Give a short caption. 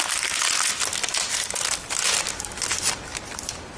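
Clear plastic cellophane sleeve crinkling and rustling as a stack of sticker sheets inside it is handled and slid out, in uneven crackly rustles.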